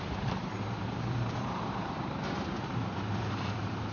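Steady low mechanical hum like a running vehicle engine, with a couple of faint clicks as the plastic bumper edge and fender liner are handled.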